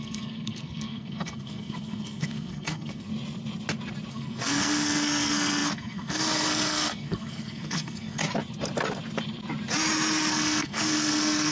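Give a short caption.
Cordless drill boring holes through a steel bracket.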